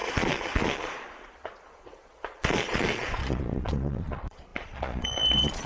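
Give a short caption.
Gunshots fired in quick strings with short pauses between.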